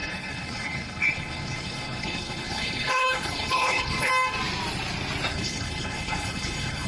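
Toy train's horn sounding three short toots in quick succession about three seconds in, over the steady low rumble of the train running past.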